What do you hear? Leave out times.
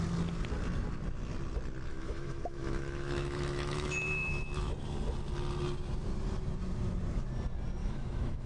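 Steady engine and road noise heard inside the cabin of a Ford Focus 2.0 cruising on a paved road, with faint voices now and then.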